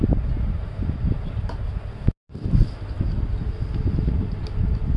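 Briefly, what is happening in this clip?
A fan running: a steady low hum with its air gusting unevenly on the microphone.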